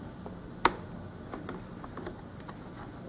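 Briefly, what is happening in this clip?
Irregular small clicks and taps of plastic and metal as a laptop motherboard is worked free of its plastic case with a small screwdriver and fingers.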